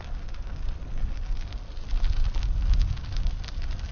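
Batavus Touring bicycle rolling over an unpaved path: the tyres crackle and crunch irregularly over loose ground, with wind buffeting the microphone as a low rumble.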